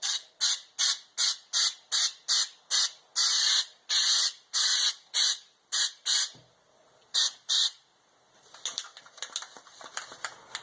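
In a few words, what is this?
aerosol spray can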